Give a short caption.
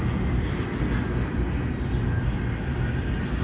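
Double-stack intermodal freight train rolling past.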